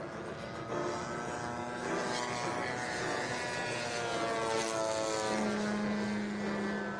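RC Yak-54 aerobatic plane's DLE-111 twin-cylinder two-stroke petrol engine and propeller running in flight. Its pitch slides down between about three and five seconds in, then holds steady.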